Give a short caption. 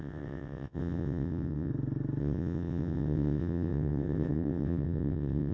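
Mash 400 motorcycle's single-cylinder engine idling.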